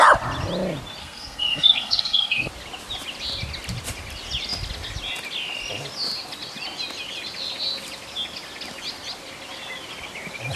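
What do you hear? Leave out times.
Small birds chirping on and off.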